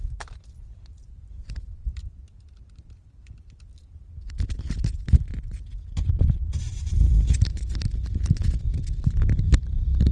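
Keys jangling, with clicks and scraping from close handling of a small action camera. A low rumble and a steady low hum come in during the second half.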